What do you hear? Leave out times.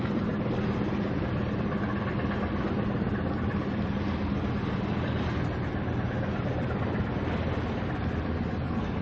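Steady low engine drone of a passing ship, with a constant rumble.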